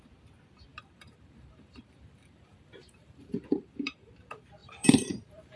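Metal parts of a truck air dryer clinking and knocking as they are handled and fitted together, with a few light clicks, a cluster of knocks around three and a half seconds in and a loud ringing metallic clank about four and a half seconds in.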